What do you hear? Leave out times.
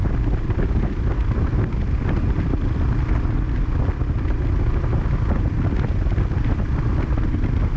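Wind rushing over the microphone of a camera on a dual-sport motorcycle moving at road speed, with the bike's engine running underneath.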